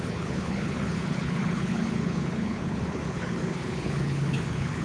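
Steady road traffic going past, a continuous low rumble of engines and tyres.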